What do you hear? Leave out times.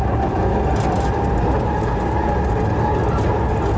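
Postojna Cave's electric tourist train running along its narrow-gauge track.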